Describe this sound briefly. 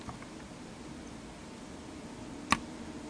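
Small, light clicks and ticks from a soldering iron tip and solder wire being worked against a header pin on a circuit board.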